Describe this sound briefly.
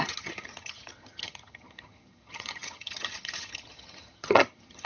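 Packaging crinkling and rustling as a mail package of trading cards is unwrapped by hand.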